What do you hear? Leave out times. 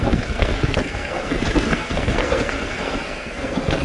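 Mountain bike riding over rough singletrack: a continuous rumble of tyres on dirt and stones, with sharp knocks and rattles from the bike as it hits bumps, and wind on the microphone.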